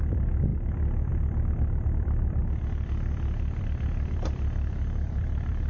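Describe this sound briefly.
A vehicle engine runs with a steady low rumble.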